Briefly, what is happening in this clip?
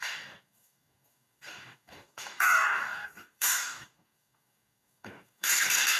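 Épée fencers' footwork on the strip.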